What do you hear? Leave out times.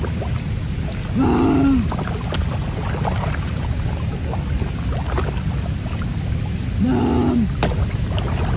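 Water churning and sloshing as a dense school of catfish thrash at the surface, feeding. Three short voice-like sounds come in now and then.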